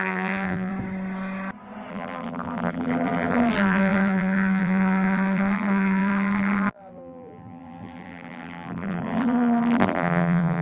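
Rally car engines running hard at high revs, holding a near-steady pitch, with abrupt jumps in sound about one and a half and six and a half seconds in. After the second jump the pitch falls away several times and settles lower near the end.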